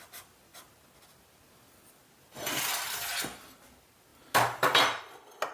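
Thin metal valley flashing being handled on a workbench: a rough rustle of the sheet sliding and flexing about two seconds in. A metal speed square then clatters down onto the sheet in a few sharp knocks, the loudest part, followed by a single click.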